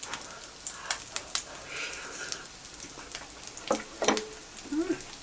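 Butter sizzling in a frying pan under French toast, an uneven patter of small crackles and pops over a light hiss, with a few louder pops about two-thirds of the way in.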